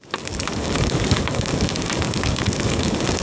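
Wood fire burning, with frequent sharp crackles and pops over a steady rushing noise, starting a moment in.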